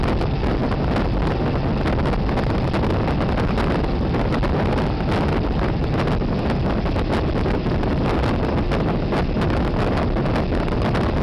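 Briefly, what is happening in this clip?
Loud, steady wind noise buffeting the microphone over the rumble of a moving locomotive running along the track.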